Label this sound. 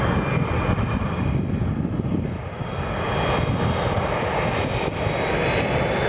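jet airliner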